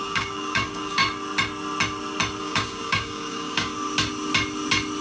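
Hand hammer striking the red-hot end of a steel pipe on an anvil, a steady run of blows about two and a half a second, forging the pipe end closed into a point. A steady hum runs underneath.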